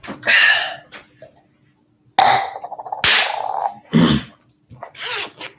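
Household knocks and handling noise: two sharp bangs about a second apart, each with a short ring, then a duller thud and rustling as a person moves back in front of the camera.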